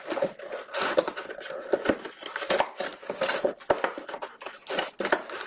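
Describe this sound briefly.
Cellophane shrink-wrap being torn and crumpled off a trading-card box.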